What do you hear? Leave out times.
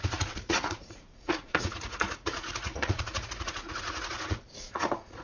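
Large kitchen knife slicing raw chicken breast on a plastic cutting board: irregular cutting strokes and knocks of the blade against the board, with a faint low steady hum beneath.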